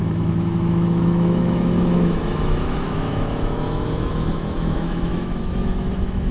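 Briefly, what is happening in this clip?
Aprilia Tuono motorcycle engine accelerating hard onto a highway.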